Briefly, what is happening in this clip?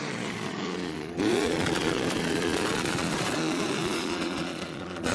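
Camaro muscle cars' engines revving and accelerating hard as they pull away, one car after another, each engine note rising in sweeps.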